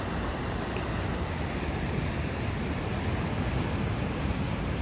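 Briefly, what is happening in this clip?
Ocean surf breaking and washing up a sandy beach, a steady rush of noise with no distinct events.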